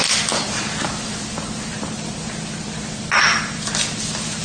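A few light clicks, then a single sharp clink with a short ringing ping a little over three seconds in, as small hard objects are handled, over a low steady hum.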